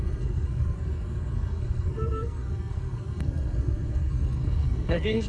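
Steady low rumble of a Tata car driving, road and engine noise heard from inside the cabin. A brief toot sounds about halfway through.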